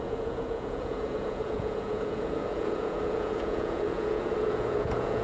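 Car engine and tyre noise heard from inside the cabin while driving slowly, a steady hum with a constant tone. A single soft knock about four and a half seconds in.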